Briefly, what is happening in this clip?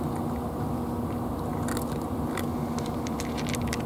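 Cats crunching dry kibble.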